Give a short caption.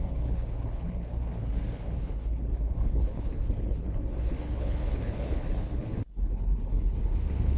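Mitsubishi Canter HDL diesel truck heard from inside its cab while driving: a steady engine rumble with road noise.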